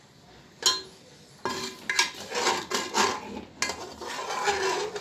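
A spatula stirring potato cubes and mince in water in an aluminium pot, knocking and scraping against the pot. There are a few separate knocks at first, then steady scraping and clinking from about one and a half seconds in.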